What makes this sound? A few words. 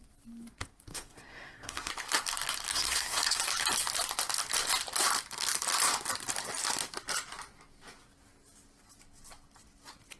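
card pack wrapper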